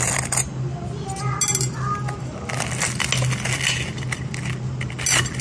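A fork cutting through the crisp fried breadcrumb crust of krokiety (Polish croquettes) on a ceramic plate. There is a run of crackling crunches about two and a half to three and a half seconds in, with a sharp clink near the end of it, over a low steady hum.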